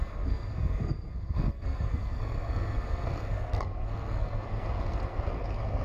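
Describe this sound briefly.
Wind rushing over the microphone of a camera riding with a road bike at racing speed, with the rolling noise of bicycle tyres on asphalt. The sound is loud and steady, with brief dips.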